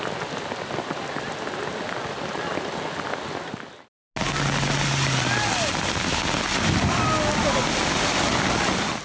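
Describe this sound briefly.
Heavy rain pouring onto flooded streets, a dense steady hiss.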